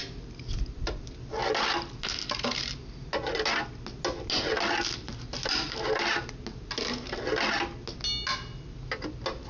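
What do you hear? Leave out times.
Skateboard bearings clattering down a fingerboard ramp and rattling through cardboard tubes.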